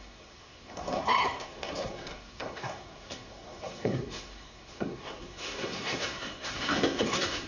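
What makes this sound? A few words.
miter saw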